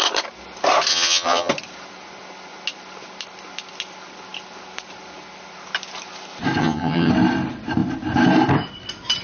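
Kitchen clatter as tacos are plated: sharp clicks and clinks of a glass jar and ceramic plates handled on a stone countertop, a quieter stretch of faint ticks, then a louder run of handling and scraping noise in the last few seconds.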